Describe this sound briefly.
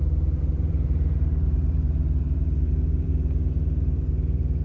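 Diesel engine of a Murray River cable ferry running steadily under way: a loud, deep, even drone that does not change.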